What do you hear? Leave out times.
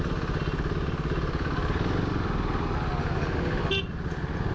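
Motorcycle engine running steadily while riding slowly through traffic.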